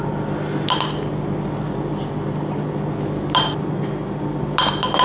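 Silicone pastry brush tapping against the rim of a ceramic ramekin of beaten egg yolk while egg-washing dough: short ringing clinks, one about half a second in, another a few seconds later, and a quick run of several near the end.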